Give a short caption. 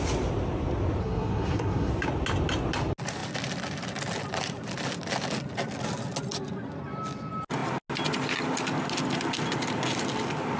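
Potting-soil handling: a plastic bag rustling, loose dry soil pouring and crackling into a plastic plant pot, and a metal trowel scraping and clicking in the soil.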